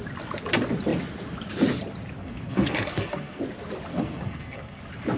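Water slapping and knocking irregularly against the hull of a small fishing boat drifting at sea, over a steady low rumble of wind and sea.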